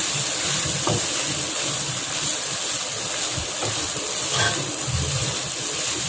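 Noodles with paneer and vegetables sizzling in a hot kadai as they are tossed with a perforated metal spatula: a steady frying hiss with soft stirring sounds.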